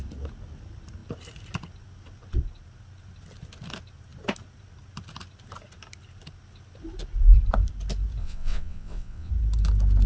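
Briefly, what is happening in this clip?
Small scattered clicks and taps of repair tools and phone parts being handled on a bench.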